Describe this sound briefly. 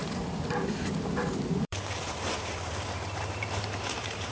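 Dry leaf litter rustling and crackling under hand, with scattered small clicks.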